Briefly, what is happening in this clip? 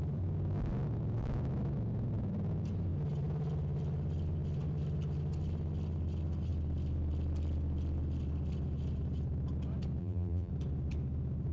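Hot-rod V8 running loud through open, unmuffled headers, its pitch shifting a few times early on, with clusters of sharp pops as it backfires and spits fire out of the carburetor.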